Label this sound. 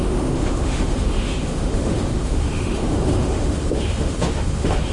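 bird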